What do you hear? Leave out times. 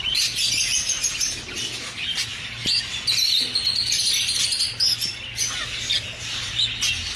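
A flock of budgerigars chattering and warbling without a break: a dense mix of quick high chirps, clicks and squeaky notes.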